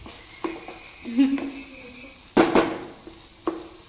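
A spoon stirring and scraping avial, vegetables in ground coconut and curd, around a non-stick pan over a soft sizzle. There are several sharp scrapes, the loudest about two and a half seconds in.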